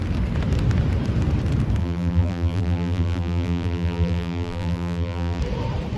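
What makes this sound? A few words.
wind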